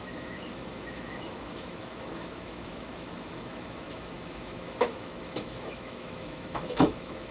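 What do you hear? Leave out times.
Plastic lidded storage box handled on a table.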